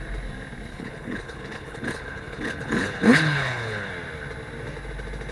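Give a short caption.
Fantic Caballero 50's small two-stroke engine revving up and down as the bike is ridden over rough ground, with rattling and knocks from the chassis on bumps.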